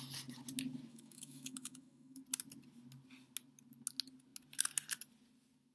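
Scattered small clicks and rustles of handling over a faint steady low hum, with the clicks thickest in the second half.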